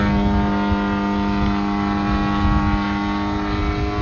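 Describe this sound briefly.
Radio-controlled 30% scale Extra aerobatic plane flying overhead, its engine and propeller holding a steady pitch.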